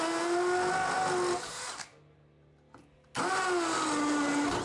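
Bosch GSB 185-LI 18 V cordless combi drill in hammer mode, drilling into masonry with an 8 mm bit. A loud run of motor whine and hammering stops about one and a half seconds in. A second run of just over a second follows near the end, its pitch sagging as the bit bites.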